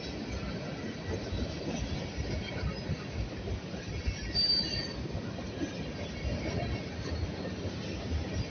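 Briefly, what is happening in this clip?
Freight cars of a Buffalo & Pittsburgh train rolling past close by: a steady rumble and clatter of wheels on the rails.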